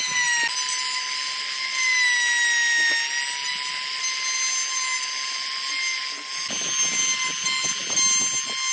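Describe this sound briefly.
Handheld trim router running with a steady high whine as its bit cuts shallow recesses into a pine board.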